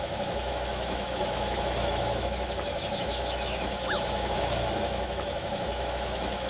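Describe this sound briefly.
Small electric gear motor of a miniature DIY concrete mixer, switched on suddenly and running steadily as it turns the drum: a constant hum with irregular light clicks and ticks.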